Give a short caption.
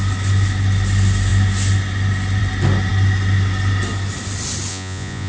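Steady low electrical hum of refrigerated glass-door drink coolers, with brief rustles from the phone being carried and moved.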